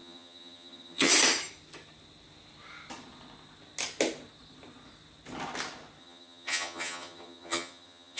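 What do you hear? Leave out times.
Screwdrivers prying a metal cover plate off an EV battery module: irregular metallic clicks, clacks and scrapes.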